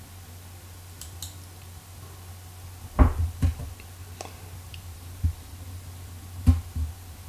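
A handful of sharp computer mouse and keyboard clicks, starting about three seconds in, as a selected part is scaled and moved in a 3D modelling program. A low steady hum runs underneath.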